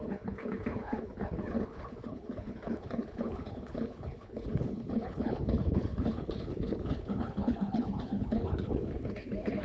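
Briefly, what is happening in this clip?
Indistinct voices of several people talking as they walk, over a steady low rumble.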